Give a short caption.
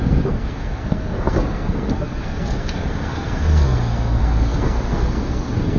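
Wind rushing over the microphone of a bike-mounted action camera while riding through city traffic, with a steady rumble of street traffic underneath.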